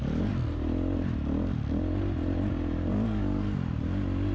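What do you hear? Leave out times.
Dirt bike engine running hard under the rider's throttle.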